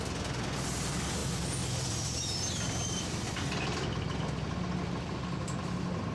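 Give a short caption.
Inside a MAZ 206.085 city bus, its Mercedes-Benz OM904LA four-cylinder turbodiesel running with a steady low drone.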